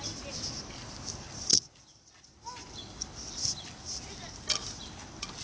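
Steady outdoor background noise with scattered faint, short high chirps and a few sharp clicks. About one and a half seconds in, a click is followed by the sound going almost dead for under a second before the background returns.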